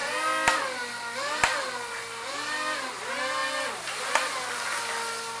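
Small propeller motors of a homemade foam hovercraft, taken from a toy RC F-22 plane, whining and swinging up and down in pitch about once a second as the throttle is pushed and let off. There are a few sharp clicks, and the whine fades away near the end.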